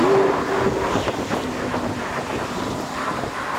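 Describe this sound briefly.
City street traffic heard from a moving electric scooter, played back sped up, so engines and tyres slide quickly up and down in pitch.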